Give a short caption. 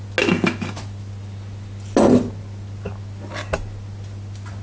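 Kitchen utensils handled on a wooden cutting board: a few clicks and clatter.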